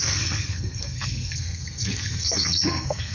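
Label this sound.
goat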